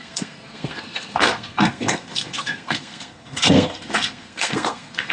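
Scattered knocks and rustles of a person getting up and moving about, with a louder thump about three and a half seconds in as a room door is shut.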